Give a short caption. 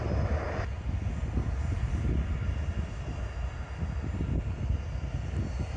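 The four turbofan engines of a BAe 146-200 airliner running steadily, heard from beside the runway.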